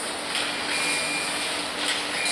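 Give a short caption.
Automated battery-pack assembly machinery with industrial robots running.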